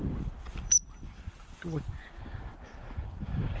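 A single short, high pip on a gundog training whistle about a second in, the signal for the spaniel to turn.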